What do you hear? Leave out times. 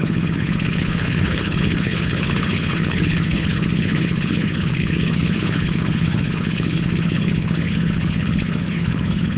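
Engine of a homemade four-wheel-drive minitractor built from a walk-behind tractor, running steadily as it pulls cultivator tines across the field.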